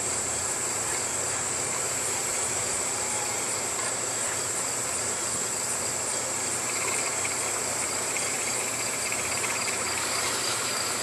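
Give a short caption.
Crickets and other insects chirping in a steady, evenly pulsed rhythm over a high insect drone.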